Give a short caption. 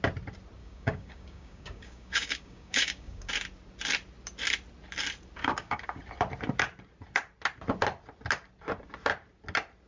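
Lunch-box containers being packed by hand.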